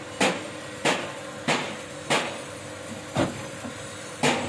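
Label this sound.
hammer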